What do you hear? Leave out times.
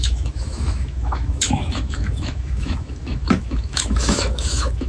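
Close-miked chewing and small wet mouth clicks of a person eating rice and meat by hand.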